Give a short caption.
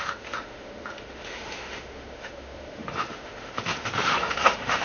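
Gritty mineral potting mix (DIY pon mix) being scooped and poured into a small jar around a plant's roots. It comes as a series of short rattling pours with a few sharp clicks, separated by quieter pauses.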